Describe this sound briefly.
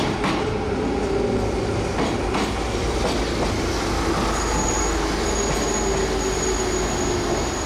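Enshu Railway electric train slowing into the station.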